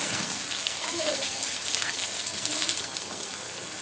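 Masala-coated prawns shallow-frying in oil in a nonstick pan: a faint, steady sizzle with fine crackles as the prawns are turned.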